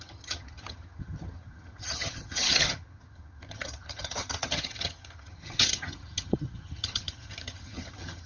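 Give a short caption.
Gift-wrapping paper being torn and crinkled by hand as a present is unwrapped, in irregular rips and rustles.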